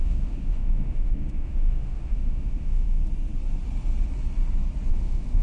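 A car driving along heard from inside, with a loud, unsteady low rumble of road and engine noise and wind buffeting the microphone.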